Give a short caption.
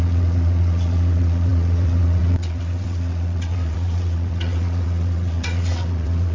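Chicken curry being stirred in a large aluminium cooking pot.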